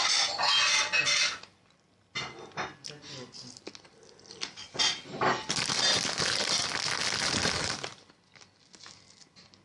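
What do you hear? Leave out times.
Packaging handled close to the microphone.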